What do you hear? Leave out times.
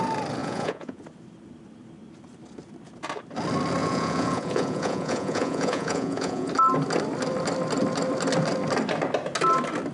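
Electric sewing machine stitching a zipper tape to a denim jeans fly facing.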